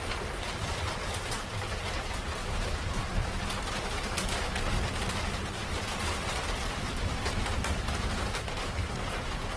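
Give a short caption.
Steady rain falling in a thunderstorm.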